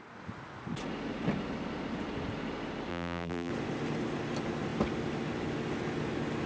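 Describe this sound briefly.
Steady low running noise of a car.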